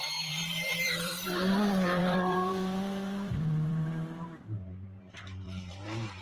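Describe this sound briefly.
Rally cars at speed on a tarmac stage.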